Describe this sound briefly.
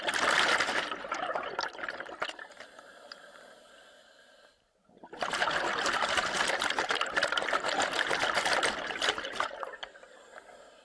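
Scuba regulator exhaust.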